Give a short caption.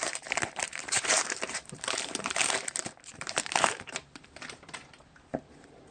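Foil wrapper of a Topps baseball card jumbo pack crinkling and tearing as it is ripped open by hand.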